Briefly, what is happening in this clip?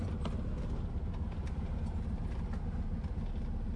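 Side-by-side UTV engine running steadily, a loud low rumble, as the machine crawls over a rocky trail.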